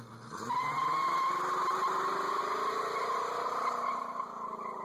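Car doing a burnout: the tires squeal with a steady high whine while the engine revs, its pitch climbing over the first few seconds.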